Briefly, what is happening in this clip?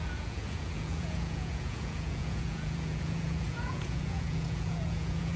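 Steady low hum over a rumbling background, with a few faint short chirps now and then and a couple of light clicks.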